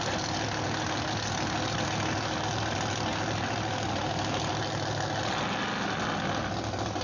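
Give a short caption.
Drag-race muscle car engines (1969 Chevrolet Chevelles) idling loudly and steadily.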